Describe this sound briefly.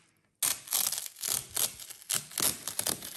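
Masking tape being peeled off freshly painted skirting board and panelling: a run of sharp crackling rips, a longer loud tear.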